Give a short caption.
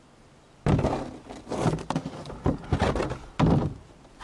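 Hollow plastic thunks and knocks as a snow shovel is dropped into a plastic sled and handled, with the crunch of snowshoes in deep snow in between.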